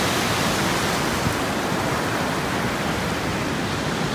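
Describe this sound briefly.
Ocean surf washing around rocks in shallow water.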